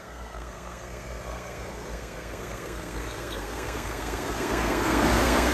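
DJI Agras T30 six-rotor crop-spraying drone flying in toward the microphone. Its rotor hum and rush of air grow steadily louder, loudest about five and a half seconds in.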